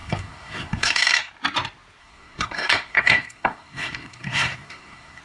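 Light metallic clinks and clicks of a bare screwdriver shaft being handled and set down on a table, along with the plastic power-bank case being turned over. The clinks come in scattered groups, the sharpest about three seconds in.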